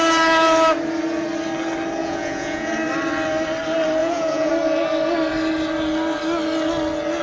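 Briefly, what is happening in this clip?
Racing powerboat engine running flat out, a steady high-pitched whine.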